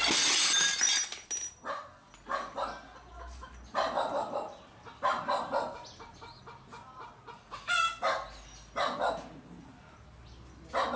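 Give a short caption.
Ceramic bowls and plates clattering and clinking against each other in a plastic basin of water as they are handled and washed by hand, in irregular bursts.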